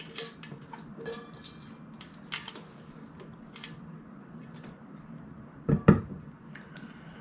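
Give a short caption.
Handfuls of salted shredded cabbage scooped from a stainless steel mixing bowl and packed into a glass mason jar: soft rustling and scraping, with a couple of louder knocks of the bowl or jar.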